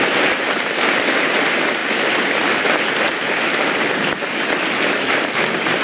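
Large audience of students applauding steadily, with dense clapping that holds at an even level throughout.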